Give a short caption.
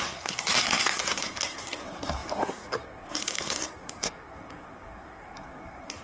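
Packaging being handled during an unboxing: plastic wrappers and plastic bags crinkling and rustling in irregular bursts with quiet gaps between.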